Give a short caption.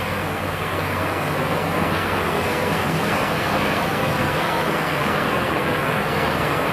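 Heavy rain falling as a steady, dense hiss.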